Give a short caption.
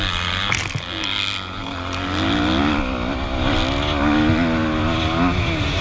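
Kawasaki KX250F single-cylinder four-stroke motocross engine heard from on the bike, revving hard and dropping back again and again as the rider accelerates, shifts and brakes around a dirt track.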